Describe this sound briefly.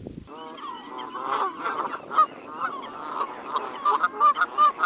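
A large flock of Canada geese honking together, many calls overlapping into a continuous din.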